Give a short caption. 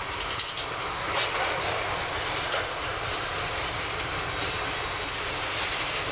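Freight train's hopper and tank cars rolling slowly past: a loud, steady rumble of steel wheels on the rails, with a few clicks and knocks.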